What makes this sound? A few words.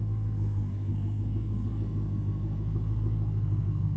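car exhaust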